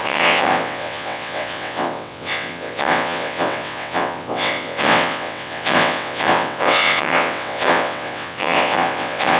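Kitchen knife finely chopping fresh flat-leaf parsley on a chopping board: irregular knocks of the blade on the board, a few half a second in short runs, with some scraping between them.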